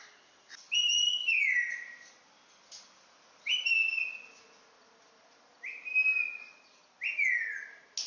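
African grey parrot whistling: about four loud, clear whistles, some held level and some sliding down in pitch. Near the end come a few quick, harsher short calls.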